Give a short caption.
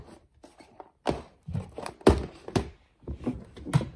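Plastic DVD cases being handled: irregular clicks and knocks as they clack against each other and are set down on a wooden floor, with short rustling between.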